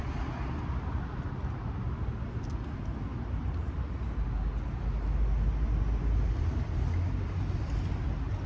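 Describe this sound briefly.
Street traffic noise.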